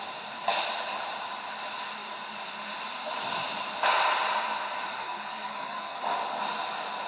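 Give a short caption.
Ice hockey game sounds on a rink: skate blades scraping across the ice in swells over a steady hum.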